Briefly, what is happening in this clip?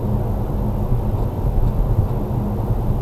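Car driving, heard from inside the cabin: a steady low rumble of engine and tyres on the road, with a few short knocks from the car going over bumps.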